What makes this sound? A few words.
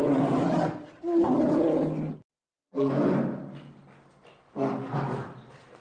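polar bear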